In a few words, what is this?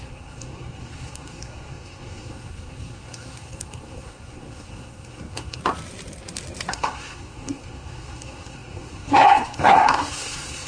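dog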